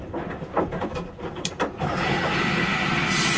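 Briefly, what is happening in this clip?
Samsung WW75TA046TE front-loading washing machine on a quick wash.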